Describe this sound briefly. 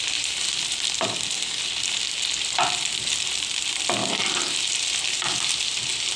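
Sliced onions sizzling in hot oil and butter in a frying pan.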